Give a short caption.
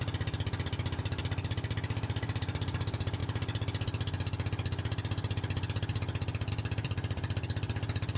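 Small outrigger boat's engine running steadily at cruising speed, a loud low drone with a fast, even chugging beat.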